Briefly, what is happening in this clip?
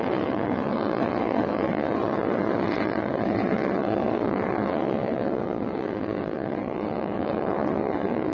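Jet engine noise from a Sukhoi Su-30MKI fighter's twin AL-31FP afterburning turbofans as it manoeuvres overhead.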